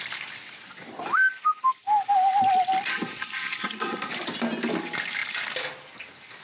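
A person whistles a short tune: a quick rising slide, two brief falling notes, then a longer wavering note. Under it is a steady hiss of oil frying in a pan, and a clatter of pans and utensils comes a couple of seconds later.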